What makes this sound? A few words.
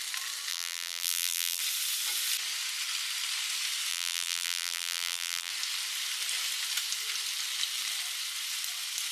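frying pork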